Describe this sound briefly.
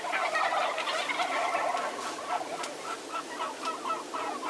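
A flock of wild turkeys calling from their roost trees: many overlapping clucks in a steady, busy chatter.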